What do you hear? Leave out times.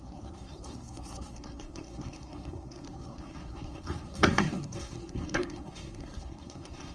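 Macaroni and ground meat simmering in liquid in a skillet, with a slotted spatula stirring and now and then knocking and scraping against the pan in a few sharp clatters.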